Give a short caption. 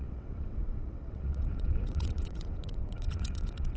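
Storm wind buffeting the microphone in loud, gusting rumbles over the wash of heavy surf.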